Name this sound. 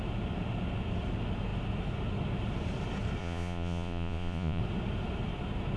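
car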